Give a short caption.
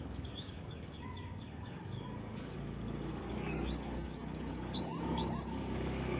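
Female kolibri wulung, a sunbird, singing.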